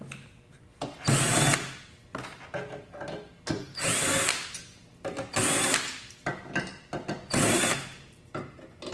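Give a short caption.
Power drill fitted with a 5/16-inch nut driver, backing sheet-metal screws out of a gas forge's steel housing.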